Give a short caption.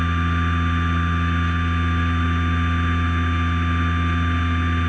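Light high-wing plane's piston engine and propeller droning steadily in flight, with air rushing past.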